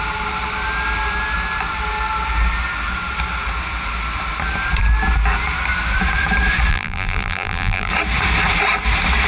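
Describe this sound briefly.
Wind rushing over a camera mounted on a hang glider in flight, with low buffeting and faint whistling tones that slide slowly up and down.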